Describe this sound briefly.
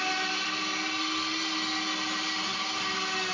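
Makita cordless circular saw running with a steady whine as it crosscuts across the wooden toboggan slats, its pitch sagging a little under load now and then.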